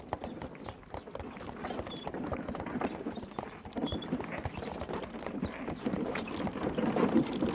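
Hooves of walking horses clopping steadily, growing louder toward the end.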